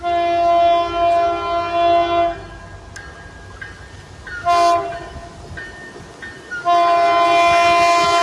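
MBTA commuter rail train sounding its multi-note air horn as it approaches: one long blast, one short and another long. Near the end the train's rumble rises quickly as it reaches the platform.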